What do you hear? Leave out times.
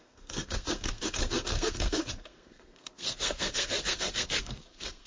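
Folding pruning saw cutting through small dead pine branches in bouts of quick back-and-forth rasping strokes.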